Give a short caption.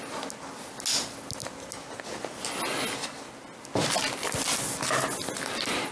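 Handling noises as parts are picked up and moved about on a table: scattered rustles, clicks and light knocks.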